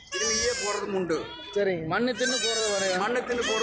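A young goat kid bleating a few times in quavering cries, over a man talking.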